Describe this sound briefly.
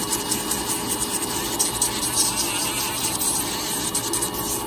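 Electric podiatry nail drill running steadily, its burr grinding down a thickened, crusty toenail: a steady motor whine under a gritty grinding hiss that swells and eases as the burr is pressed to the nail.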